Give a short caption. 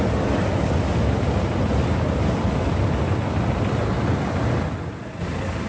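Street traffic noise: motor vehicles running close by in a steady, dense rumble.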